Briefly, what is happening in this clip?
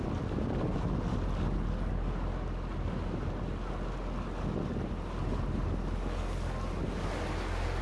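Canal tour boat's motor running with a steady low hum, under water splashing along the hull and wind buffeting the microphone.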